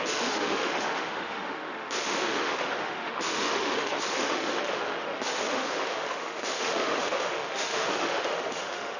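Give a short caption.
Aerial fireworks bursting in rapid succession: an unbroken din of bangs and crackling.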